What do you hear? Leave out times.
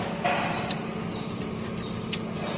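Scattered light metal clicks and clinks of a ring spanner and screwdriver working the valve-clearance adjusting screws and locknuts on a Mitsubishi 4N15 diesel's rocker arms, over a steady low hum.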